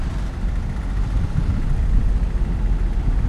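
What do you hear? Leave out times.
Road traffic passing: cars and trucks making a steady low rumble with slight swells.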